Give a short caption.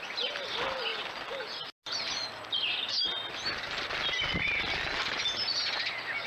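Small finches chirping and twittering in short, scattered calls.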